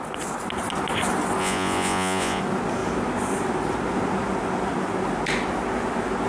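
Steady faint room hiss with a few sharp clicks: a quick run of four about half a second in and a single one near the end.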